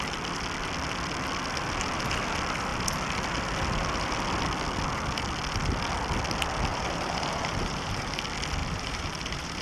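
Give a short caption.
Steady rumble of wind buffeting and tyre-on-pavement road noise on the microphone of a bicycle-mounted mini action camera while the bike is ridden.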